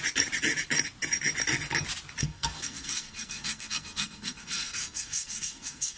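Scalpel blade scraping across a rusty metal bracket coated in motor oil, in quick, irregular short strokes that work the rust off the surface.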